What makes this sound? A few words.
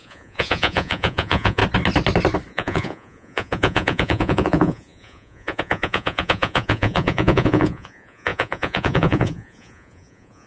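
wood chisel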